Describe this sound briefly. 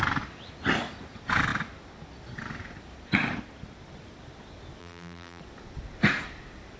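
Horses blowing and snorting hard after running, heard as short loud bursts of breath.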